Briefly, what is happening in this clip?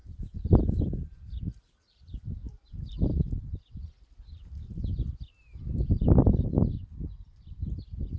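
Wind buffeting the phone's microphone in irregular low gusts, with faint quick ticks higher up.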